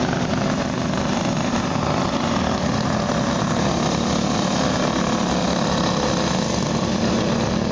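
Several go-kart engines running steadily as the karts lap the track, a continuous buzzing drone with no clear revs or pauses.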